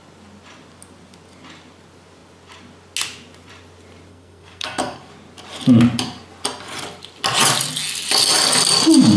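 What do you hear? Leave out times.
Small plastic parts of a Kinder Surprise toy motorbike being fitted and snapped together by hand.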